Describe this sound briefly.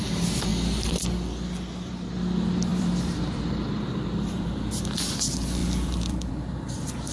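A car running, a steady low hum of engine and road noise with a few faint clicks.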